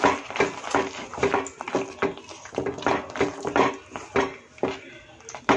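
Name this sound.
spatula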